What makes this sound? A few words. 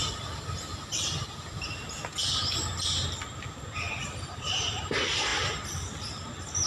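animal calls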